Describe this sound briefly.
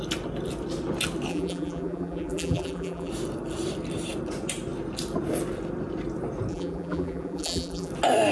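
Eating sounds from a mukbang of spicy noodle soup: wooden chopsticks clicking against a glass bowl, with slurping and chewing.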